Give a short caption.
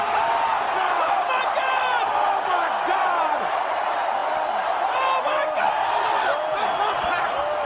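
A loud crowd of many voices shouting and cheering without a break, with a man's voice among them.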